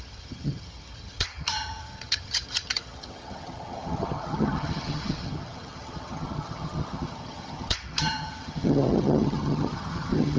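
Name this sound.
rifle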